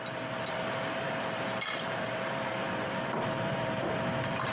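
Kitchenware clatter around a frying pan: one sharp clink about two seconds in and a few light knocks near the end, over a steady hiss with a faint hum.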